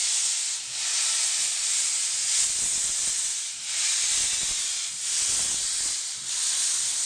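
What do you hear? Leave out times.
NSW 36 class steam locomotive 3642 blowing steam from its cylinder drain cocks in a loud, steady hiss.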